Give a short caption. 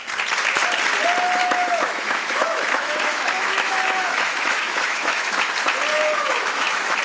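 Audience applauding.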